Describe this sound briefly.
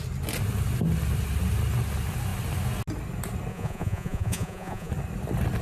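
Stovetop cooking: water sloshing in a pot with knocks and clinks of pans and utensils.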